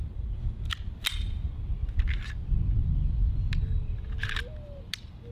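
Sharp plastic-and-metal clicks and clacks, about seven, from a Sig P365 CO2 BB air pistol being worked by hand. Its magazine comes out of the grip without the release being pressed.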